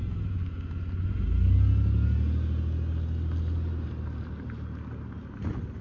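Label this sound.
car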